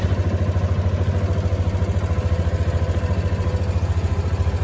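A vehicle's engine running steadily, a fast, even low throb with no change in speed.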